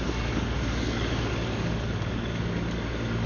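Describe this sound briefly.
Delivery truck's engine running, heard from inside the cab.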